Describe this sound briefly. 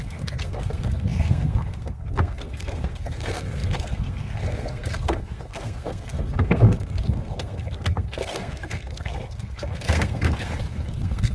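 Wind buffeting the microphone over water lapping against a small wooden outrigger boat, with an uneven low rumble and a few light knocks.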